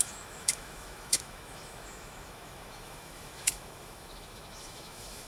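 A cigarette lighter being struck: four short, sharp clicks spread over about four seconds, the last one standing apart from the first three, over faint outdoor background hiss.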